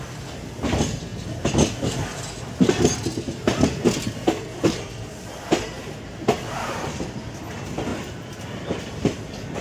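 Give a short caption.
Passenger train coach's wheels clacking irregularly over rail joints and points under a steady rolling rumble, heard at the open coach door.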